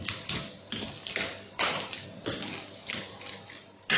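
A metal fork mashing avocado and chopped red onion in a ceramic bowl, its tines striking the bowl in irregular sharp taps, roughly two a second.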